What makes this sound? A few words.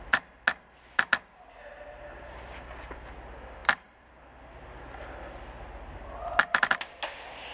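airsoft gun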